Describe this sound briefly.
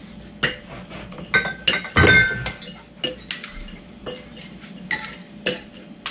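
Metal bartending shaker tins being flipped, caught and knocked together, giving irregular clinks and clanks.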